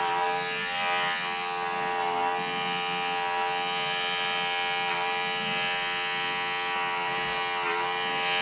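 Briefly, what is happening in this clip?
Cordless electric clippers running with a steady buzz as they cut through angora rabbit wool.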